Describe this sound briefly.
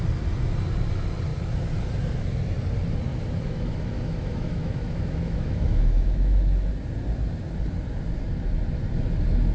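Steady low rumble of a moving road vehicle, road and wind noise without speech.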